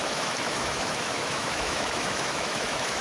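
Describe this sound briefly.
Shallow river rapids rushing steadily.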